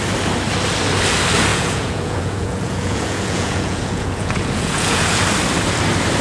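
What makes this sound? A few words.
wind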